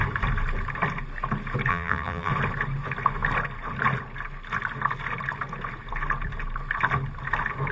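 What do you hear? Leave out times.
Water rushing and splashing along a Laser dinghy's hull as it sails through choppy water. The sound is an uneven, irregular rush that surges and slaps.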